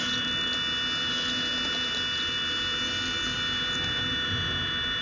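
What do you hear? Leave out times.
Radio-controlled model Hitachi ZX870 excavator working.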